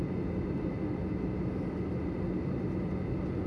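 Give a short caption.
Inside the cabin of an Airbus A320-214 in flight: the steady rush of airflow and hum of its CFM International CFM56-5B turbofan engines, with a steady low drone and a thin high tone held throughout.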